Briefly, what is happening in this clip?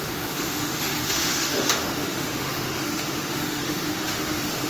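Long steel spatula stirring a large batch of carrot halwa in a steel karahi, with a few short knocks of the spatula against the pan, over a steady hum.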